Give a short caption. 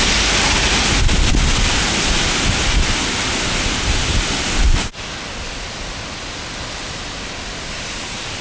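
Hurricane wind gusting with heavy driving rain, the gusts buffeting the microphone in a low rumble.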